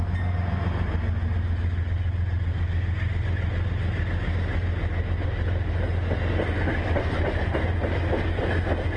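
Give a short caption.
Amtrak P42DC diesel locomotive's multi-chime air horn sounding a salute in a series of blasts as the train approaches.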